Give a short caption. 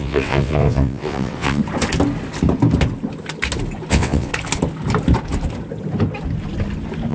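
On-board sound of a small fishing boat at sea: a low steady hum with wind and water, and many scattered sharp clicks and knocks of fishing tackle being handled.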